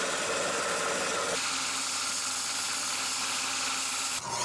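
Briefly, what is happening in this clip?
A stiff broom sweeping grit and metal filings off paving tiles in short, irregular strokes.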